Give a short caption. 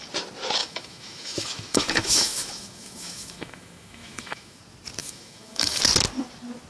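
A small cardboard box being handled and opened: rustling and light clicks.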